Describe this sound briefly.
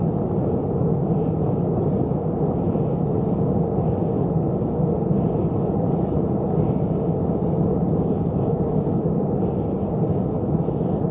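Steady rushing rumble of wind on the microphone and tyre noise from a moving bicycle.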